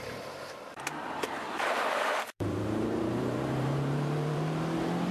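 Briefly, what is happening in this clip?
Honda S2000 four-cylinder engine and tyres as the car pulls away across gravel.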